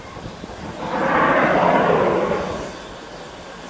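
Steam hissing from the standing steam locomotive 03 1010: a rush of noise that swells about a second in and fades out after about two seconds.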